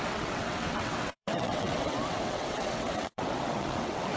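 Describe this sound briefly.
Steady rush of sea surf on a beach.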